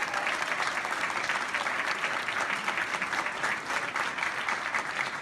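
Audience applauding, with hands clapping close to the microphone.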